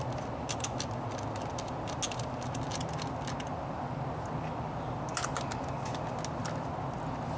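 A screwdriver working the distributor cap's retaining screws makes scattered light clicks of metal on metal, with a small cluster about five and a half seconds in. A steady low hum runs underneath.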